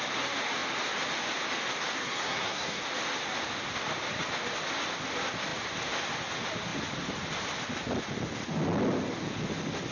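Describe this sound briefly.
Heavy rain pouring down in strong wind, a loud, steady hiss, with gusts rumbling on the microphone a few times.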